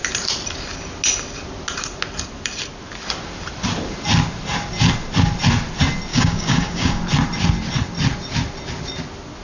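Silicone spatula stirring graham cracker crumbs and orange-zest sugar in a glass bowl, in rhythmic scraping strokes about two a second, each with a soft thud against the glass. The stirring stops shortly before the end. Before it start, a few sharp clicks of utensils on the bowls.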